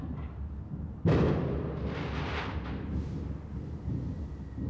Sound effects > Other
Firework distant
Recorded in an interior garden during Halloween. Zoom h4n
field-recording, firework